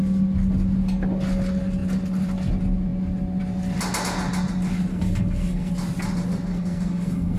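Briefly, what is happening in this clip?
Passenger train running slowly, heard from inside the coach: wheels rumbling on the track under a steady low hum.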